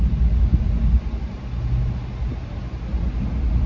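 Steady low rumble of a car, heard from inside its cabin.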